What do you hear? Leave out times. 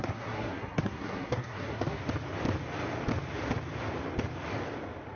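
Kerala vedikettu fireworks going off in a dense, near-continuous barrage of cracks and booms, with a few short dips where the firing slackens.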